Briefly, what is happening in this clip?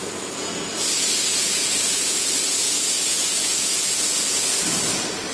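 A double-head window-profile cutting saw runs with a steady low machine hum.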